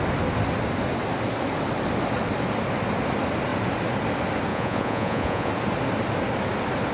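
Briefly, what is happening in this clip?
Mountain stream cascading as white water over boulders: a steady, unbroken rush of water.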